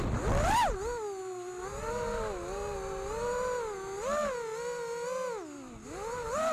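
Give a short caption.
FPV quadcopter's motors and propellers whining, the pitch rising and falling with the throttle.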